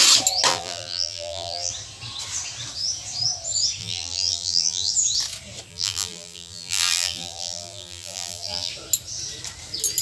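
Banana leaf rustling as it is sliced on a boti blade, a loud swish at the start and a few shorter swishes near the middle. Through the first half a small bird chirps in a quick string of high calls, about three a second.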